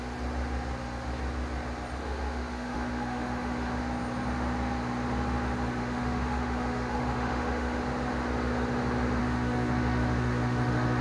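A steady machine hum: a constant low drone carrying several steady tones, growing slightly louder as it goes.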